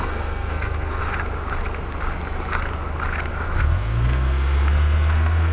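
Low engine hum from a nearby motor vehicle, rising in pitch and getting louder about three and a half seconds in, with scattered light clicks over it.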